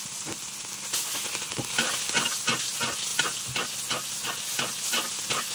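Foaming butter and a ribeye steak sizzling in a cast-iron skillet, with frequent sharp crackles, as a metal spoon scoops the hot butter and pours it over the steak.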